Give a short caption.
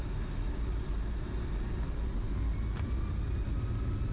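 Cabin noise of a Boeing 757-200 with Rolls-Royce RB211-535E4 turbofans: a loud, steady rumble with a faint steady whine.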